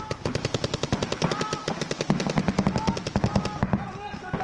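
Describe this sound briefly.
Paintball markers firing rapid strings of shots during a game.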